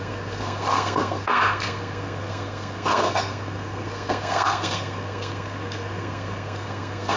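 Chef's knife cutting raw chicken on a wooden chopping board: about five separate short strokes with some scraping, the loudest a sharp knock of the blade on the board about a second in.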